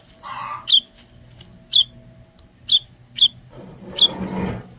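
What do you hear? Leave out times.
Baby bird giving short, high-pitched begging peeps, dozens of them at irregular intervals, as it is hand-fed. A few soft rustles of handling in the nest straw come between them.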